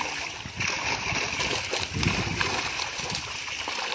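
Pond water splashing and sloshing as a cast net is hauled and lifted through the shallows.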